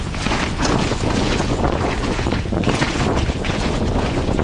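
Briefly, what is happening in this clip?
Mountain bike ridden fast downhill on a rough dirt trail: wind buffeting the camera microphone over a constant rattle and rumble of tyres and bike over the ground.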